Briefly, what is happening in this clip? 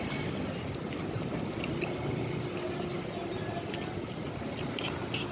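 Steady street background noise.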